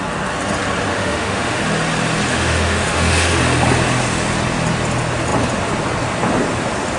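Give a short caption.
Trieste–Opicina tram running along its track, heard from aboard.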